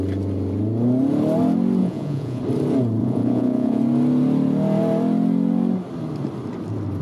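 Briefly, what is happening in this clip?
1983 Volkswagen Rabbit GTI's engine heard from inside the cabin, revving up in pitch under acceleration in several pulls and falling back between them.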